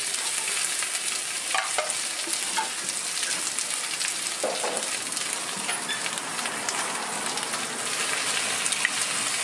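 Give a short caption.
Batter and green onions for a Korean green onion pancake (pajeon) sizzling steadily on a hot flat-top griddle, with scattered short clicks and scrapes of a metal spatula and knife working the toppings.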